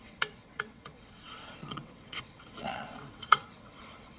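Flat-blade screwdriver working out a small screw that holds a vintage aneroid barometer's movement in its case: light scattered clicks and ticks of the tip on the screw and metal, with one sharper click about three and a half seconds in.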